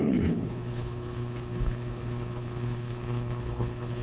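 Steady electrical mains hum, a low buzz with many overtones, during a pause in speech.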